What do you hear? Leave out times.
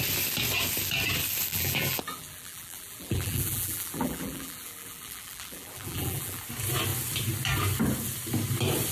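Pork ribs sizzling in hot oil and caramelised sugar in a pan, stirred with a spatula that knocks against the pan again and again.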